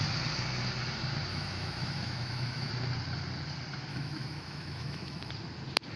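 Motor vehicle engine running steadily, with road and wind hiss from travelling along the street, slowly getting quieter. A single sharp click at the very end.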